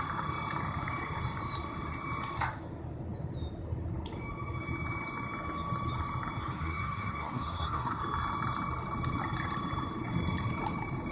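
Two 9V LEGO train motors driving a model train along its track: a steady electric whine over a low rumble of wheels. The whine cuts out with a click about two and a half seconds in and comes back with another click a second and a half later.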